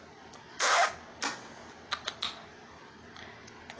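Handheld camera handling noise: a short rustle about a second in, then a few light clicks, over quiet room tone.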